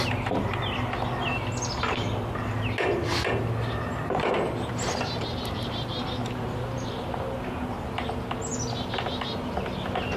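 Small birds chirping in short, falling calls, with several sharp clicks and knocks from hand-fitting a trimmer rack mount onto a string trimmer; the knocks are loudest about two and a half to four and a half seconds in.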